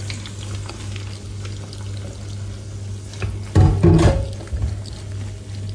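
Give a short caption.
Beaten egg with black locust flowers frying in hot oil in a nonstick pan, with a faint sizzle and crackle while a silicone spatula pushes and spreads it, over a steady low hum.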